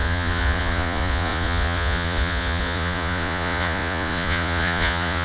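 Terex backhoe loader's diesel engine running steadily as the backhoe arm raises its bucket of soil, with a few faint knocks in the last two seconds.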